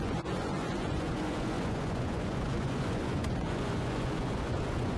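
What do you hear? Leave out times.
Honda CBF1000GT inline-four motorcycle on the move.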